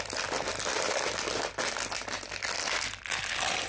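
Clear plastic bag of Lego pieces crinkling and rustling irregularly as it is handled.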